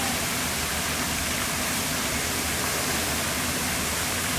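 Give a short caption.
Fountain jet spraying steadily, its water splashing down onto the pond surface in a constant hiss.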